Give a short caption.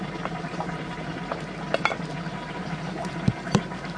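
Metal spatula scraping and clinking against a large metal baking tray as slices of cake are lifted out, scattered sharp clinks among softer scrapes, over a steady low background noise.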